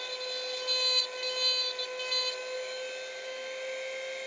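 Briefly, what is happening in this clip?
Flexible-shaft rotary tool whining at high speed as its bit grinds into a plastic chainsaw top cover, with a scratchy rasp over the steady motor tone.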